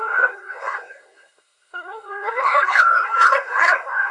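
German Shorthaired Pointer howling in a wavering 'talking' howl, its pitch sliding up and down. A short run stops about a second in, then after a brief pause a longer run follows.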